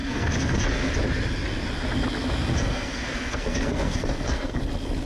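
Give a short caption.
Mountain bike riding fast down a dirt singletrack: tyres rumbling over dirt and wooden trail planks.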